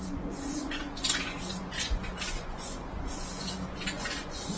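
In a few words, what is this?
spray can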